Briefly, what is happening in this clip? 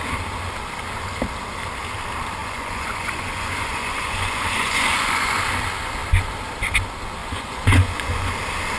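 Whitewater surf rushing and churning around a kayak in the breakers, swelling as waves pass.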